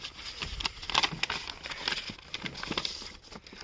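Paper rustling and crackling as a greeting card is slid out of a paper envelope and handled, a run of small irregular crinkles.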